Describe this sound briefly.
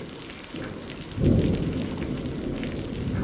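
Steady rain falling.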